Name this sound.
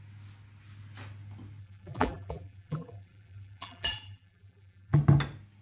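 dishes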